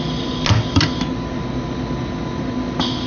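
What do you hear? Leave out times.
Orion pulse arc dental welder firing weld pulses on a palladium dental framework.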